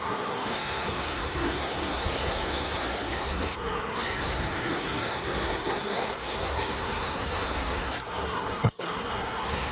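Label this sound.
band saw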